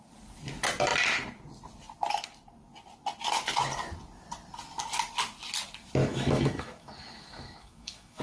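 Small plastic toy pieces and a cracked Hatchimals toy egg shell being handled on a wooden table: irregular clicks, taps and crinkles, with a louder clatter about five and a half seconds in.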